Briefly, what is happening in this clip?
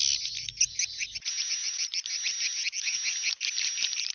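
Continuous dense, high-pitched chirping from many animals at once.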